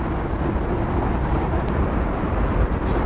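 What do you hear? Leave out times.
Steady rumble of road traffic.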